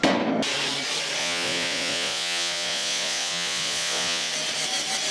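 A few clanks of sheet steel being handled, then a handheld angle grinder running against the steel griddle top for about five seconds, cutting off just before the end.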